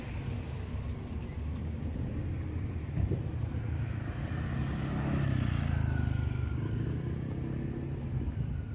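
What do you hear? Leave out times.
Road vehicle engines passing on a nearby street.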